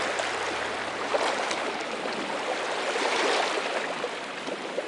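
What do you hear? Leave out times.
Small waves breaking and washing up a sandy beach.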